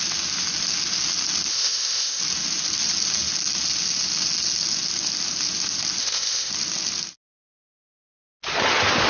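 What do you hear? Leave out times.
Seasoned, already-steamed chicken pieces sizzling on a hot grill, a steady hiss.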